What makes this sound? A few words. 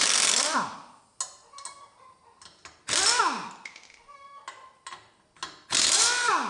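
impact wrench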